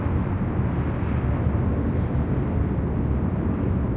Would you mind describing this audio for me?
City Terrace Night 3
Sound from a city rooftop. Recorded stereo with AB Omni mics.
ambience, field-recording, street, city, urban, rooftop, noise